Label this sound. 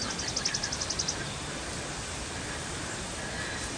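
songbird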